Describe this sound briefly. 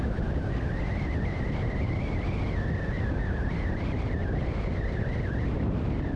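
Motorcycle on the move: steady wind and road noise under a droning tone that wanders slowly up and down in pitch as the engine speed changes.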